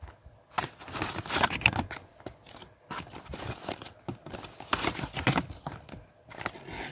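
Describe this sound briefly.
Small cardboard boxes being pulled out of a cardboard display carton and set down: irregular scraping, rustling and light knocks of cardboard on cardboard.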